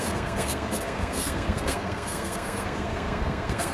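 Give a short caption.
Pen scratching on paper in many quick, irregular strokes, drawing straight lines along a plastic ruler.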